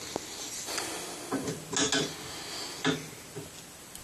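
Steel armorer's wrench clinking against an AR-15's A2 flash hider as it is fitted onto it: a series of light metal clicks and clanks, the loudest about two seconds in and another a second later.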